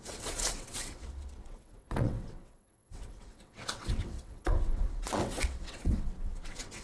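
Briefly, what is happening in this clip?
Plastic shrink wrap being cut and torn off a trading-card box, the box opened, and a foil card pack handled with crinkling: a run of irregular rips, rustles and small clicks.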